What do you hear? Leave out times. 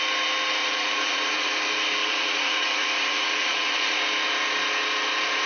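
Bosch 1600 W electric meat grinder running steadily with an even motor whine, grinding tomatoes pressed down through its feed tube.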